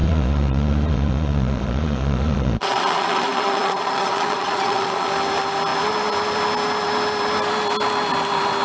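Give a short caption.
Propeller engine of a light aircraft, the Atec 321 Faeta's Rotax 912, running steadily as heard inside the cockpit while the plane rolls along the runway.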